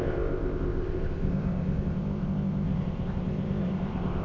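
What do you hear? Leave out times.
Naturally aspirated 1.6-litre Toyota 4A-GE 20-valve four-cylinder of an AE101 Corolla race car running hard at high revs, heard inside the cabin.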